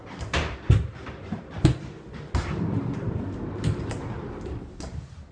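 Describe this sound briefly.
Kitchen clatter: a string of knocks and clanks from cupboard doors, drawers and cookware being handled, with a few louder bangs.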